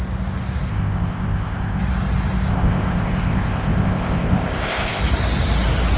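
GE ES40DC diesel-electric locomotive leading two more diesel units, running light with their engines rumbling steadily and growing louder as they approach. A brief hiss comes in about four and a half seconds in.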